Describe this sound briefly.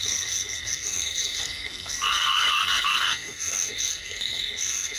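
Rice field frogs (Chinese edible frogs) croaking in pulsed calls.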